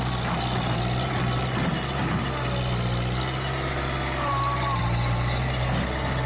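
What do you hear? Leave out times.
Hydra-Mac Commander C-4200 tracked skid-steer loader's engine running steadily as the machine drives and turns, with a few brief high whines over the engine hum.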